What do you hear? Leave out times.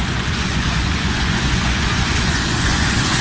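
Motorcycles riding through flood water on a street, their engines running and their wheels throwing up spray.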